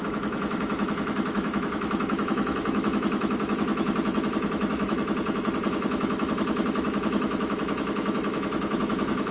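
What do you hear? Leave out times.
Ricoma MT-2002-8S multi-needle embroidery machine stitching at speed: a steady, rapid clatter of needle strokes.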